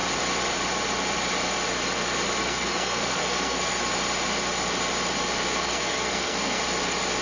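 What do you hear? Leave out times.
Hydraulic portable sawmill's engine running steadily and powering the hydraulics while the log loader lifts a log onto the mill bed.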